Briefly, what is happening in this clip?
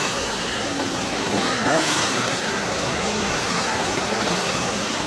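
Several chainsaws revving up and dropping back to idle over and over, a dense, buzzing engine sound with repeated surges, mixed with crowd voices and shrieks.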